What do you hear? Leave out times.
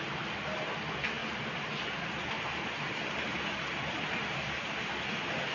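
Heavy rain falling steadily.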